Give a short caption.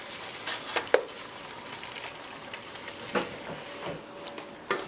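Fresh spinach leaves sizzling in hot oil in a pot as a wooden spoon stirs them, with a steady hiss and scattered knocks of the spoon against the pot.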